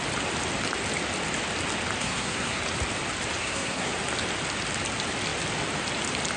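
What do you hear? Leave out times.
Steady rain falling through a conifer forest: an even hiss with scattered single drops ticking onto leaves and branches, a couple of them sharper.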